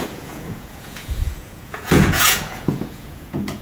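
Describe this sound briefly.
Scattered rubbing and scraping strokes at irregular intervals.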